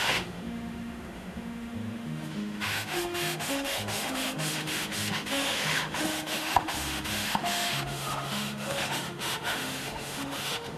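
A cloth rubbing briefly over bamboo wood, then, after a short pause, a foam brush stroking oil onto the bamboo in quick repeated strokes.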